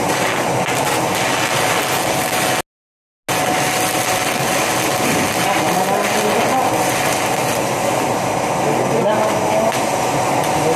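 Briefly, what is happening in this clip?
Stick (shielded metal arc) welding on a steel pipe joint: the arc gives a steady hiss.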